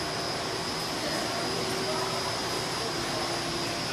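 Steady mechanical hum and rushing noise of a brewhouse hall, constant throughout, with a faint high steady whine over it.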